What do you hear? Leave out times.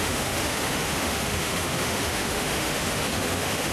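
Steady rushing of water over the rocks of a shallow forest stream.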